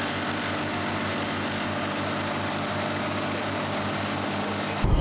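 Small boat's outboard motor running at a steady speed, an even hum with a fast regular pulse, which cuts off suddenly near the end.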